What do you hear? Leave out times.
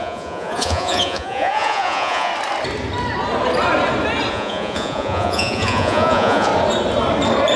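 Live high-school basketball play in a gym: the ball bouncing on the hardwood floor, sneakers squeaking in short glides, and players' and spectators' voices calling out, all with the echo of the hall.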